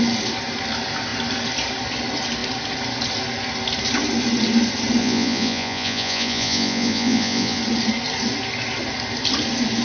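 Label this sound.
water tap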